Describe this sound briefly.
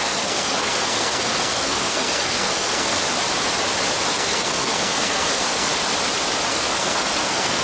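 Brook in spate after heavy rain pouring over a weir and churning in the pool below: a loud, steady rushing hiss of water that does not change.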